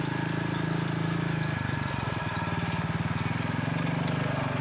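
Side-by-side UTV engine running as it drives up a rough dirt trail, its note shifting about two seconds in and growing louder as it approaches.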